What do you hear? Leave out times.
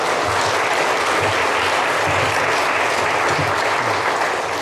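Church congregation applauding.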